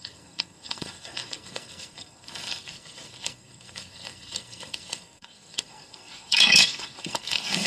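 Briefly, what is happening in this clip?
Plastic shrink wrap on a coil of electrical wire being slit with a knife and torn open: faint scraping and crinkling.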